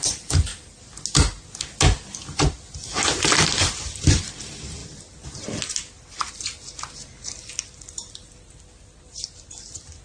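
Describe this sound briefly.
Glossy slime being stretched out between two hands, making sticky crackles and sharp pops.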